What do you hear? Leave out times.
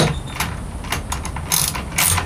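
Ratchet wrench clicking as a bolt is tightened.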